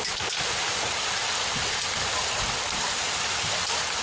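Steady rush and splatter of water pouring down a flight of wooden stairs and splashing at the bottom, with a few faint ticks.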